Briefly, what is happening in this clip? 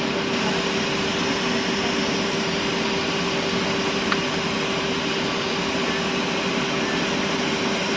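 Cabin noise of a Boeing 707-300 taxiing on its Pratt & Whitney JT3D turbofans at low power: a steady rushing whine with a constant hum-tone running through it.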